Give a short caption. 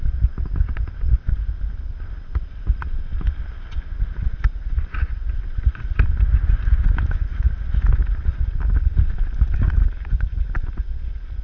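Mountain bike rattling along a rough dirt trail.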